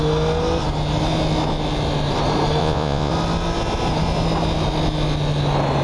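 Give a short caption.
Sport motorcycle engine heard on board: it runs steadily at a low note.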